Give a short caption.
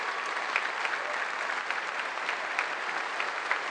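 Audience applauding steadily: a dense, unbroken patter of many hands clapping.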